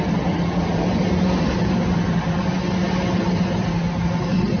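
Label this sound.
electric train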